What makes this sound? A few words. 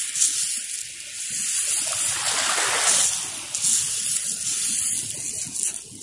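waves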